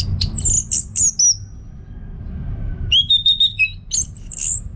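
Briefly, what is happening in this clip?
Orange-headed thrush singing.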